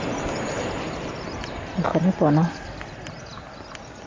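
A voice says a few short syllables about two seconds in, over steady outdoor background noise.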